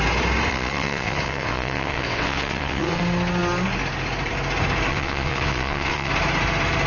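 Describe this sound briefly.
Side-loading garbage truck's diesel engine running as it pulls up at kerbside wheelie bins, with scattered knocks and clunks from the truck and its lifting arm.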